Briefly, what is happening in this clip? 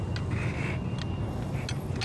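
Scattered light clicks and clinks from hole-cutting tools being handled on a putting green: the cup cutter and the cup setter, stepped on to seat a new cup level. A steady low rumble runs underneath.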